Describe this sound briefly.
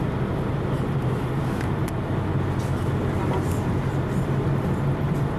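Street noise.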